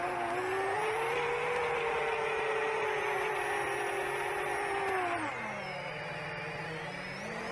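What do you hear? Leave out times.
Brushless motors and propellers of a seven-inch FPV quadcopter whining in flight, picked up by the drone's onboard camera.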